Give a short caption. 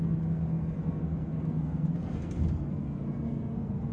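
Volvo Citybus double-decker running.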